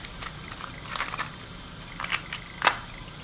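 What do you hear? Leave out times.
Cardboard matchbox blocks of a homemade Jacob's ladder toy clacking against each other as they flip down the ribbon chain.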